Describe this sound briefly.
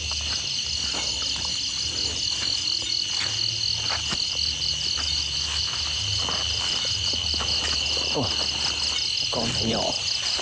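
Night chorus of crickets trilling steadily in a fast-pulsing high chorus.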